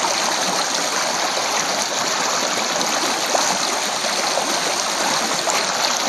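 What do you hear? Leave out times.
Shallow rocky stream running steadily, water rushing and splashing over stones.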